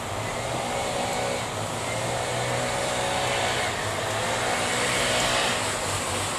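Motor vehicle engine running steadily, a low hum with a fainter higher drone above it.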